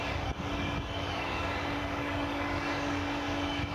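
Steady engine rumble with a continuous hum over it.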